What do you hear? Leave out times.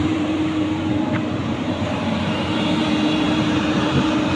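JCB NXT 215LC crawler excavator running and working.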